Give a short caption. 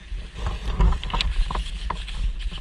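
Hockey stick blades clacking and scraping against the ice and a goalie's pads and glove in a crease scramble.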